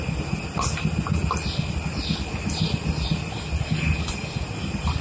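A quiet kitchen with one light metal click about a second in, a steel spoon knocking against a small pan while scooping ghee into it, and a couple of fainter taps after. Faint high chirps run in the background.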